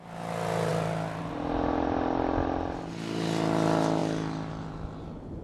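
A motorcycle engine fades in, its note rising and falling as it rides past, loudest about three and a half seconds in.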